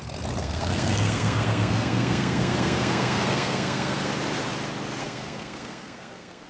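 A speedboat's engine running at speed with the hiss and rush of its wake churning the water, swelling about a second in, then fading away steadily as the boat pulls off into the distance.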